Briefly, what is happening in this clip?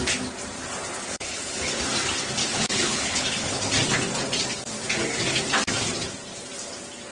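Running water: a steady spray with splashing.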